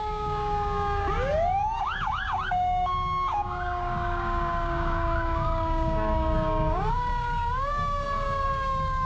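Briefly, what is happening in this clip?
Emergency vehicle siren sounding throughout.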